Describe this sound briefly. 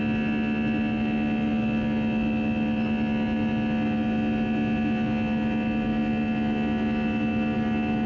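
CFM56 turbofan engine of an Airbus A319 climbing out after takeoff, heard inside the cabin over the wing: a loud, steady drone with several steady whining tones over it.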